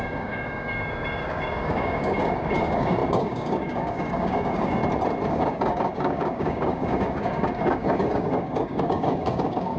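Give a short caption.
Double-stack intermodal freight train rolling slowly past close by: the steady rumble of container cars with wheels clacking over rail joints, and a steady high tone over the first part.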